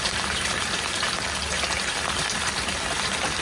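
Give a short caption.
Rain falling on a koi pond, heard as a steady hiss of many small drops hitting the water, with water pouring into the pond from an inlet spout.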